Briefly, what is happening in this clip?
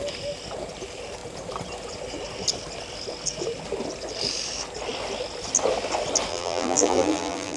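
African elephants drinking at a waterhole: water splashing, sloshing and dribbling as they draw it up and release it with their trunks.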